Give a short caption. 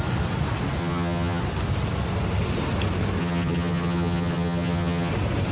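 Steady outdoor background noise: a low rumble like wind on the microphone under a constant high-pitched hiss, with no monkey calls.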